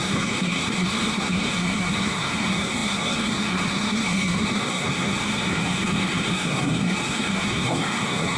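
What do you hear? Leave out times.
Servo-driven film slitting and rewinding machine running at a steady speed: a low hum with several high whining tones over a hiss.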